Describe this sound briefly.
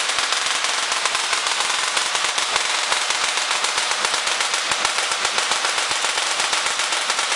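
Rotary spark gap Tesla coil running: a steady, rapid crackle of sparks, so fast that the cracks merge into one harsh buzz.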